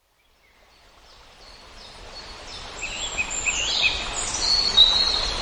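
Outdoor nature ambience fading in from silence: a steady background hiss with birds chirping, a run of short calls from about halfway through. It cuts off abruptly just before the end.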